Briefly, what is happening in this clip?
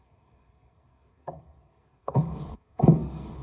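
Flour sifted through a metal drum sieve, a hand tapping its rim: scattered soft knocks over a steady low hum.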